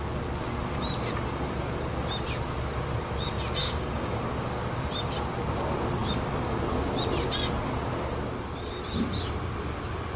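Small songbirds giving about a dozen short, high chirps at irregular intervals, the loudest about half a second in, over a steady low background hum.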